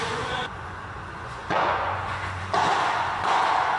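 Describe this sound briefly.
Padel rally: a string of sharp hits of the ball off rackets, glass walls and the artificial-grass court, each with a short echo under the covered court's roof.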